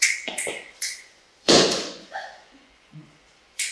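A few light taps, then one loud, sharp knock a little under two seconds in, followed by a short room echo.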